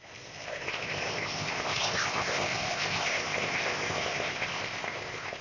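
Running water trickling and babbling like a stream, a steady dense rush that fades in just after the start and fades out near the end.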